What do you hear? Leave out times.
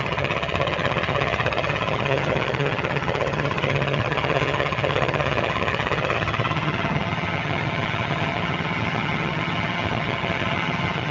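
VST Shakti 130 DI power tiller's single-cylinder diesel engine running steadily under load while its rotary tiller churns the soil.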